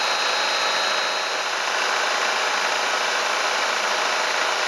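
Milling machine running a 2-inch face mill across the top of a diesel engine piston: a steady machining noise, with a thin high whine that fades out about one and a half seconds in.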